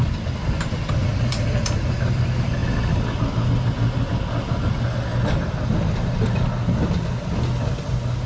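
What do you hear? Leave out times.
Vintage double-deck electric tram passing close by on street track.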